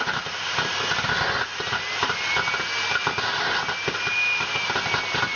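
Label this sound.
jet engine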